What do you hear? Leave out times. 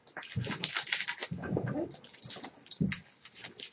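Trading cards being handled and sorted: soft irregular rustles and light clicks.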